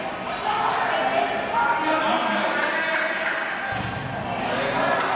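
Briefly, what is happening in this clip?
Indistinct voices of players calling out on a soccer pitch.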